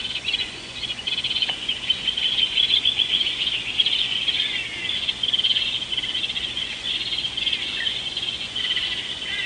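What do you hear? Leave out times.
Many birds calling together in the bush: a dense run of short chirps and quick downward-sweeping whistles over a steady high hum of insects.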